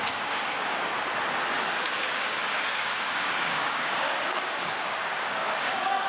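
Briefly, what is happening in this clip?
Ice hockey in play: skates scraping across the ice, with sharp clacks of sticks and puck and players shouting to each other at intervals.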